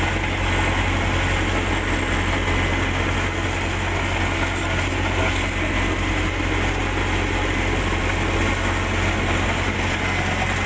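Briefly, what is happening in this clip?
XCMG asphalt paver's diesel engine running steadily, a constant low drone.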